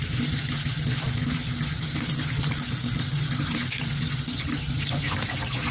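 Water running and splashing in a sink as fish are cleaned, with small scattered clicks and one sharper click about three and a half seconds in.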